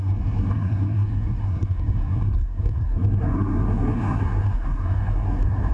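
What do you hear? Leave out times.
Race car engine heard from inside the open, stripped cockpit under hard track driving. It repeatedly climbs in pitch under acceleration and drops back at each gear change or lift for a corner, over a heavy low rumble.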